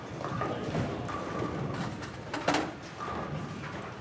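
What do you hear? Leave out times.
Bowling alley din: bowling balls and pins on the lanes making several sharp knocks and thuds over background chatter.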